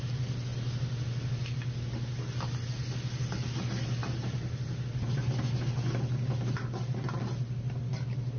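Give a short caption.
Rice noodles, meat and vegetables stir-frying in a wok with a steady sizzle, a metal ladle clanking and scraping against the wok now and then. A steady low hum runs underneath.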